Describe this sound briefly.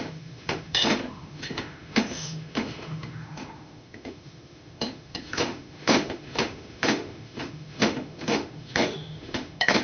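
Metal ladle stirring boiled potatoes and kidney beans into frying masala in a metal pot.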